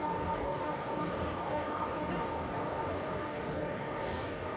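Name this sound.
freight train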